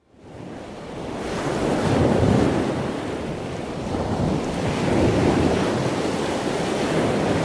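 Surf breaking on a beach with wind on the microphone, fading in after a moment of silence. The wash of the waves rises and falls every few seconds.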